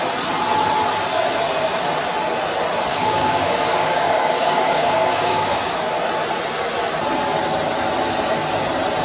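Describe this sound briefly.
Handheld hair dryer blowing on long wet hair.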